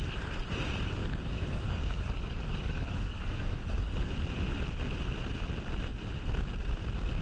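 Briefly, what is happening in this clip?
Kawasaki Ninja 500R parallel-twin motorcycle riding at steady road speed: wind rushing over the helmet-mounted camera's microphone, mixed with the steady drone of engine and road.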